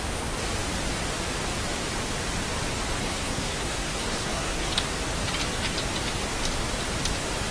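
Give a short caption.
Steady even hiss of background noise with no speech.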